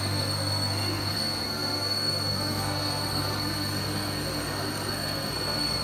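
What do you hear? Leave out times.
CNC vertical milling machine spindle running with a steady high whine and low hum while its cutter mills across a metal block.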